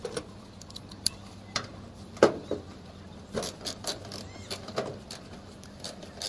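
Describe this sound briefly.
Cordless drill boring into a corrugated metal roof sheet at a flat-bar joint, in several bursts.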